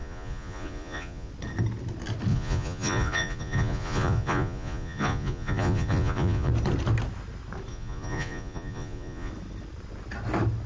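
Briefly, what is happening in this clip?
Broken chunks of old concrete floor screed being handled and shifted, knocking and clinking against each other with gritty scraping of rubble and sand; a few sharper knocks stand out.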